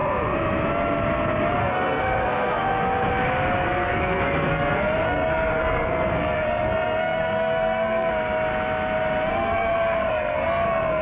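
DJI FPV drone's motors and propellers whining steadily, a chord of several tones that wavers in pitch as the throttle changes, dipping near the start and rising briefly near the end.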